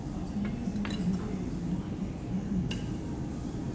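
Metal fork clinking lightly against a ceramic plate as food is picked up. There are a few short clinks about a second in and one more near three seconds, over low, steady room noise.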